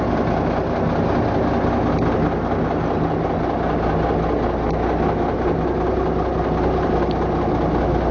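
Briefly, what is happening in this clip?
1966 Peterbilt 351-ST truck's engine idling steadily.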